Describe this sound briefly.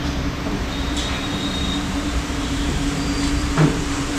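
A steady low rumble with a constant hum over it, and a few faint clicks.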